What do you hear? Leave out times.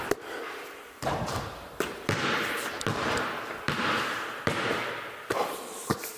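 Basketballs bouncing on a concrete floor and hitting the backboard and rim. There are many irregular sharp impacts, each echoing in a large, bare, metal-walled barn.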